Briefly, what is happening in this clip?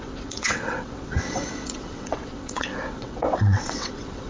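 A hen's egg cracked on a glass bowl and separated by hand: small clicks of shell and soft wet squishing as the white slips through the fingers.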